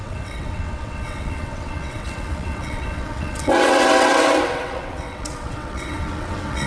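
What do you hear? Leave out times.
Diesel freight train passing close by.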